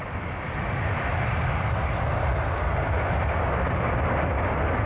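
Airbus A319's twin CFM56-5 jet engines on the landing roll-out, a steady rushing noise that grows louder about half a second in and then holds.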